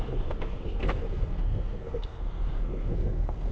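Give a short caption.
Service truck's engine and road rumble heard from inside its cab while driving over a dirt lot, with a few short rattles and knocks.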